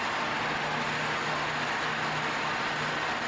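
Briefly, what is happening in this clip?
Arno Ultra Silence Force VD40 40 cm fan running at top speed: a steady rush of air with a low motor hum that comes and goes.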